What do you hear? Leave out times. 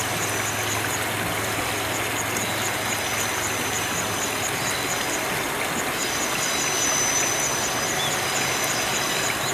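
KiHa 120 diesel railcar passing at restricted speed.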